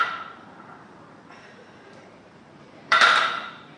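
Loaded barbell touching down on the floor twice between deadlift reps, about three seconds apart: each a metallic clank of the weight plates with a short ring, the second louder and longer.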